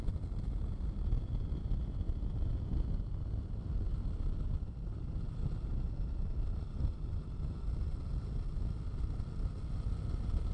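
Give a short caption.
Sportbike engine and exhaust running at road speed, a dense low rumble mixed with wind rush over the microphone, the pitch shifting slightly with the throttle.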